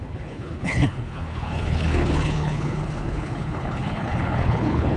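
Motor vehicle engine running nearby, a steady low hum that swells about two seconds in, with one sharp knock about a second in.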